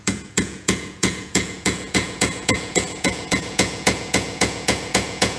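Steady, rapid hammer blows on a flat punch against the lock nut of a Bridgeport milling machine's bull gear shaft, about three and a half strikes a second, each with a short metallic ring. The nut is being driven hard so that it cannot back off.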